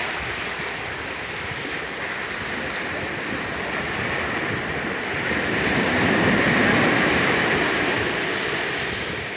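Sea surf breaking and washing up the sand, a steady rush that swells louder about two-thirds of the way through and then eases back.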